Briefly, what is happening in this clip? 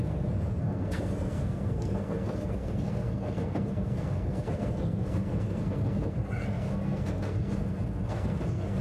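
Narrow-gauge Yokkaichi Asunarou Railway electric train running, heard from inside the car: a steady rumble and low hum with a few faint clicks from the rails.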